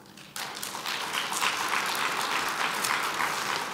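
Audience applauding, starting about half a second in and running on steadily.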